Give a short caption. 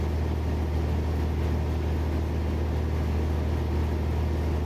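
Large band sawmill running steadily: a loud, even machine hum with a deep drone that holds the same pitch throughout.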